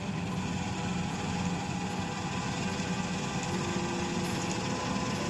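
New Holland 8080 combine harvester running steadily while cutting standing wheat: engine and header machinery with an even, unbroken drone.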